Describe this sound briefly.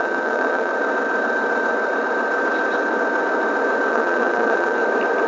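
Model train running along the track: steady whirring and rolling of the wheels and drive.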